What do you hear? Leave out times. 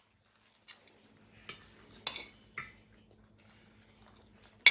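Forks and spoons clinking and scraping against plates and a metal rice pot while people eat: a few single clinks.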